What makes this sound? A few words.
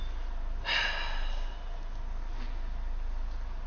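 sigh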